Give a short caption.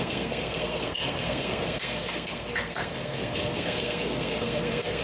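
A handful of sharp clicks and clinks from a barber handling the cape and tools at the counter, over the steady hum of a small barbershop.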